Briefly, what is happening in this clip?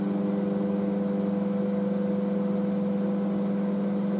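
Microwave oven running, heating a sealed bag of frozen fried gyoza: a steady, even hum with no change in pitch or level.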